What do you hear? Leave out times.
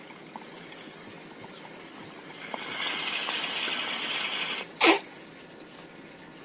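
Water bubbling and trickling in a Beer Glass mini dab rig during a hit.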